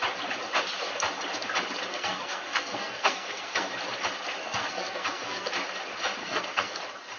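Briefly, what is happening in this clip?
Miele Touchtronic W3033 front-load washer's drum turning through one tumble of its delicate wash cycle.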